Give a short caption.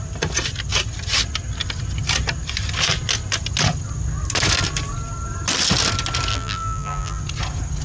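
Machete blade striking a green bamboo pole: sharp, irregular knocks and cracks, some coming in quick runs of three or four, with pauses between.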